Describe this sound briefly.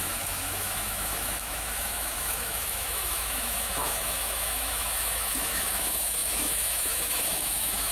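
Chicken and spices sizzling in a hot iron kadhai over a wood fire.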